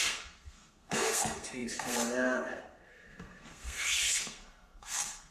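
Metal drywall knife scraping fast-setting joint compound, about five short scrapes as the mud is loaded and skimmed over the wall.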